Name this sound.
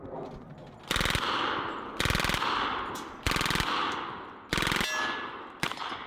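gun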